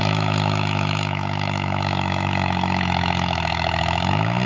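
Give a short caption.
New Holland 3630 tractor's diesel engine revving hard and easing off again and again.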